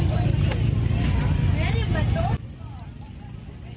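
Boat engine running with a steady low drone, voices faintly over it; it cuts off abruptly about two and a half seconds in, leaving a much quieter background.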